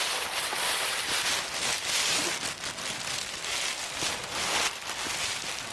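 Thin clear plastic bag rustling and crinkling as it is handled close by, a dense crackle of many small sharp crackles that eases off near the end.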